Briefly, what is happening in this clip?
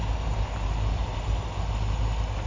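1964 Corvette Sting Ray's 365 hp 327 V8 running steadily at low revs as the car rolls slowly through a turn.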